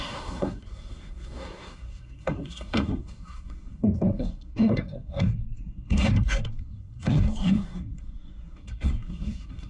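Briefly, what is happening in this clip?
Irregular knocks, thunks and scraping as a marine engine's exhaust elbow is lowered onto the manifold over a new gasket and shifted into place.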